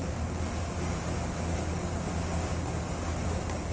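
NASTAR centrifuge running at speed with the rider held at about 3 G: a steady low hum under an even rushing noise.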